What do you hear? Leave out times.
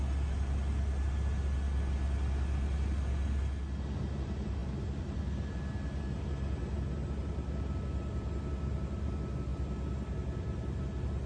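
Helicopter cabin noise in flight: a loud, steady drone of engine and rotor with a deep hum underneath.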